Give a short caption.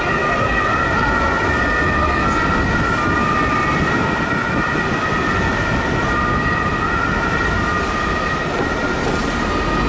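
Several emergency-vehicle two-tone sirens sounding at once and out of step, their high-low notes overlapping, over the steady noise of truck engines and traffic.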